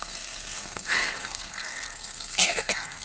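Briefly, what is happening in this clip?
Batter-coated fish deep-frying in hot oil in an iron kadai: a steady sizzle, with a few short sharper sounds cutting in.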